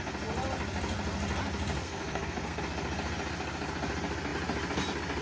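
Powertrac Euro 50 tractor's three-cylinder diesel engine running steadily at low revs.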